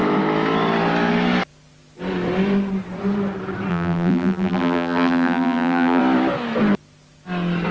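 Race car engine revving hard on a hillclimb, its pitch rising and falling with throttle and gear changes. The sound cuts out twice for about half a second.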